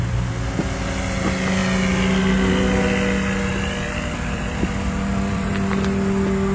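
Radio-controlled Hawker Typhoon scale model flying past: a steady drone from its motor and propeller, with a higher whine that rises and then falls in pitch in the middle as the model passes.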